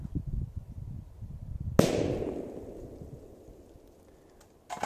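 A Black Pirate firecracker explodes under a bowl about two seconds in: one sharp bang, with an echo that dies away over the next couple of seconds as the blast throws the bowl into the air.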